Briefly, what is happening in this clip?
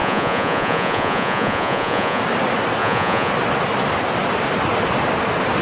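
Steady rushing roar of a large waterfall, an even wash of falling water that neither rises nor falls.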